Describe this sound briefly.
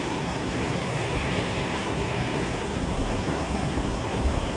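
Fast mountain river running over rocks and rapids: a steady, unbroken rush of water.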